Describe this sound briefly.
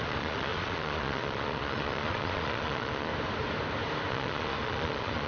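Freight train of open wagons hauled by an electric locomotive rolling past, a steady rumble of wheels on the rails.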